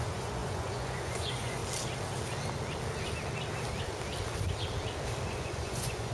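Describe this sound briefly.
Steady low buzzing hum with a few faint clicks and ticks.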